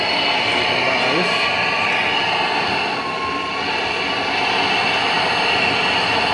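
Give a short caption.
Handheld gas torch burning with a loud, steady hiss as a copper refrigerant pipe joint is brazed to seal a leak.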